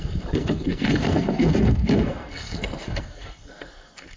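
Fighting a hooked fish from a kayak: irregular splashes, knocks and clatter of rod, reel and hull, loudest about a second and a half to two seconds in.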